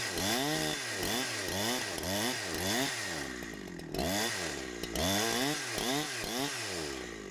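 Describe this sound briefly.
Two-stroke gas chainsaw ripping lengthwise through a spruce log.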